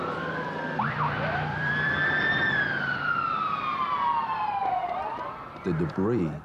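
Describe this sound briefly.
Several emergency-vehicle sirens sound at once, their rising and falling wails overlapping.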